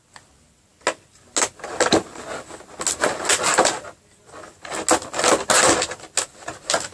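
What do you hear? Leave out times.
Lipstick tubes and caps being handled.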